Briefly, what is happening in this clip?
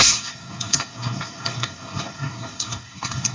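Hand-cranked Stampin' Up! mini cut and emboss machine being turned, feeding a die-cutting sandwich through its rollers. The crank and gears give a run of small irregular clicks over a faint low rumble.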